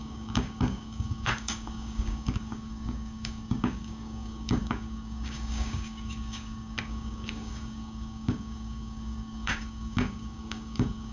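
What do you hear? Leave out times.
Small sharp clicks and taps, about a dozen at irregular intervals, as a diamond painting drill pen picks up resin drills and presses them onto the sticky canvas. A faint steady hum lies underneath.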